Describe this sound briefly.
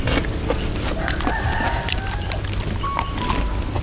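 Domestic chickens clucking, with a rooster crowing, mixed with scattered light clicks and taps.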